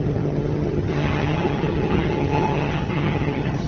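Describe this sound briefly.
Steady low rumble of background noise.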